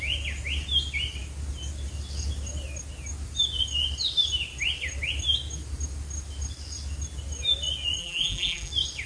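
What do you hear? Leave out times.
Wild birds singing faintly in trees.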